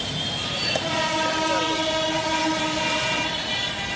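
A horn blown in one long steady blast of about two and a half seconds, starting about a second in, over a constant background din of traffic and market noise.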